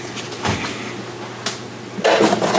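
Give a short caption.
Irregular sharp taps and soft thuds, several in quick clusters with a little rustle between: a tennis racket striking tea bags and the tea bags dropping onto a laminate kitchen worktop.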